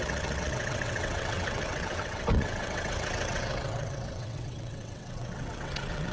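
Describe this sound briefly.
Car engine idling steadily.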